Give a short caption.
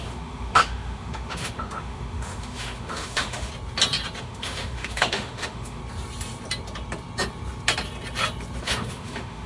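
Irregular light metallic clinks and ticks as a notched steel strip, bent into a ring, is handled and flexed by gloved hands, over a low steady hum.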